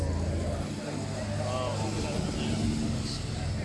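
Engines of two classic sports cars, a dark open racing car and a silver Jaguar E-type, running at low speed as they pass, a steady low rumble. Spectators talk close by over it.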